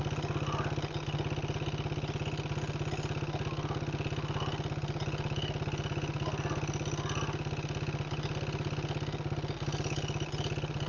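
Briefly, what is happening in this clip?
Motorcycle engine running steadily at an even, unchanging pitch.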